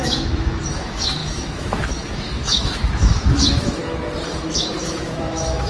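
A bird chirping over and over, a short high note about once a second, over a low steady background rumble.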